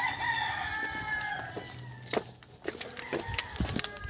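A rooster crows once: one long call over the first two seconds, its pitch falling slightly toward the end. Then come a few scattered clicks and knocks, and a dull thump near the end as the car door is handled and opened.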